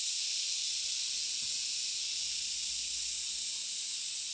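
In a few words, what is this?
insects; tamping pole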